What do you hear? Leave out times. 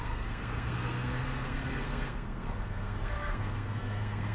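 Seat Ibiza FR's 2.0 TDI common-rail diesel engine heard from inside the cabin under hard driving on track. Its note steps up and down several times as the car accelerates and slows, over continuous road and wind noise.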